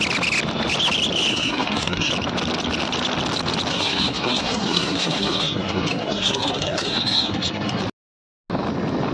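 Wind rushing over the microphone with engine and road noise from a moving motorcycle, a steady roar. It drops out completely for about half a second near the end, then resumes.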